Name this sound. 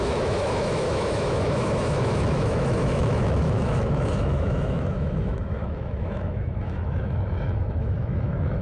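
jet engine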